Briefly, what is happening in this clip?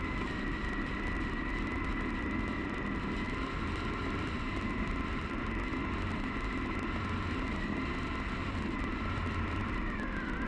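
Triumph Bonneville parallel-twin engine running steadily as the motorcycle cruises along the road, its pitch dipping briefly and recovering a few times.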